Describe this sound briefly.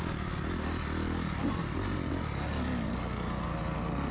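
Dirt bike engine running hard under load, its pitch climbing in repeated rising sweeps and dropping back as the rider accelerates and shifts through the gears.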